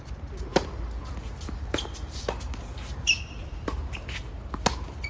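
Tennis ball struck by rackets in a doubles rally, starting with a serve about half a second in: sharp pops roughly once a second, mixed with the ball bouncing on the hard court.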